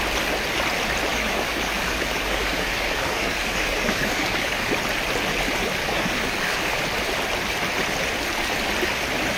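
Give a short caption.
Steady rain falling on the open water of a lake, an even patter of drops on the surface that does not change.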